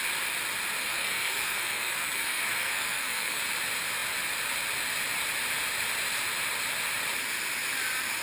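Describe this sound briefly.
An underground cave stream rushing steadily over rock, a constant even sound of running water.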